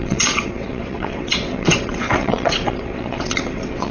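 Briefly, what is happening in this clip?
Close-up mouth sounds of someone chewing and biting meat off sinigang pork neck bones: a scatter of sharp, wet clicks and smacks.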